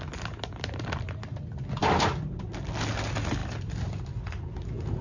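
Plastic food packaging crinkling and crackling as it is handled, in scattered short clicks, with a louder crackle about two seconds in.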